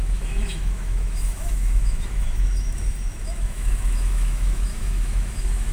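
Steady low engine rumble and road noise of a large vehicle moving slowly through traffic, heard from inside its cab.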